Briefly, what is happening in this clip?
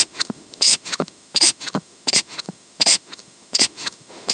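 Newborn baby sucking on a bottle nipple, close up.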